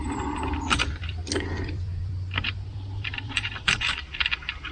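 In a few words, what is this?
hand tool handling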